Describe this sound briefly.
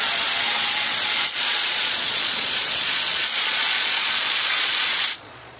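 Handheld electric disc sander grinding down the carved wooden body of a model car: a loud, steady hiss.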